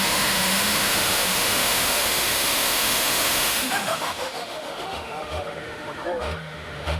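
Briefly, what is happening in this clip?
Turbocharged Super/Pro Stock pulling tractor engine run up at the line, its pitch climbing slowly under a rising whine.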